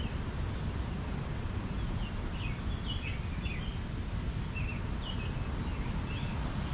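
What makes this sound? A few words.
birds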